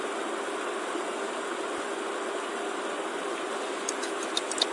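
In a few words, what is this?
background noise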